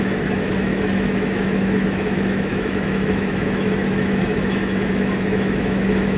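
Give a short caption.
Steady mechanical hum of a running motor, a low constant drone that never changes in pitch or level.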